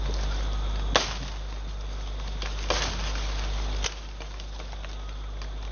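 Machete chopping green bamboo stems: three sharp strokes, about a second in, near three seconds and just after four seconds, the first the loudest.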